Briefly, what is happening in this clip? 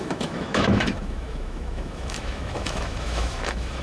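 Door thuds.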